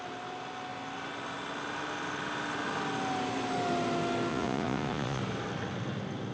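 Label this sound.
snowcat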